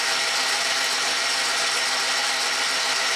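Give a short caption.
South Bend lathe running at 270 rpm while a shop-made parting tool cuts through 1-inch 1018 mild steel round stock under power feed, with cutting oil applied. It makes a steady, unbroken mechanical drone of several held tones over the noise of the cut.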